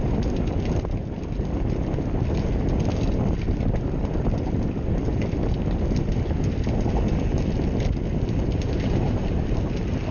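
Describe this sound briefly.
Steady wind rushing over the microphone of a camera riding on a moving road bicycle, with scattered light clicks and rattles.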